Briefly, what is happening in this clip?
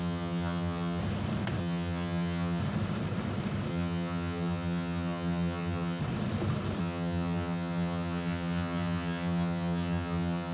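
Aquarium equipment running.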